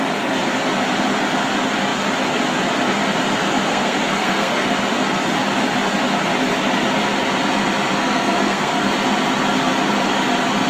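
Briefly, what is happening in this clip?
Gas blowtorch flame hissing steadily as it heats the metal for a copper nitrate patina.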